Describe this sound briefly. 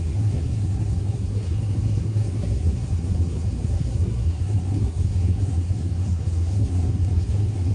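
Turbocharged de-stroked 6.0 LS V8 (6.0 block with 4.8 internals) running at a steady idle with a deep, even rumble.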